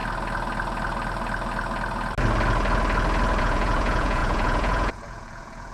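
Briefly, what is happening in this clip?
A van's engine idling steadily with a regular knocking beat.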